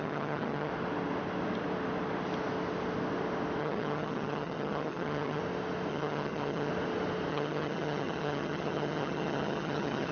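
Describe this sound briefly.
Diesel multiple unit's engine running with a steady hum, slowly growing louder.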